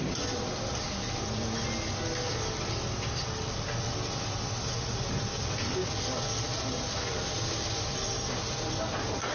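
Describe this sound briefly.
Wagyu beef cubes and bean sprouts sizzling steadily on a hot teppanyaki griddle.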